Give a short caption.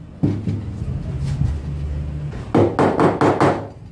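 Plywood crosscut sled being handled on a homemade table-saw top: a few wooden knocks and a quick run of taps.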